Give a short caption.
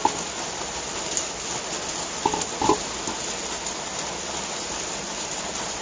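Cooking oil heating in a wok: a steady faint hiss with occasional tiny crackles. Two pairs of short, hollow knocks come through.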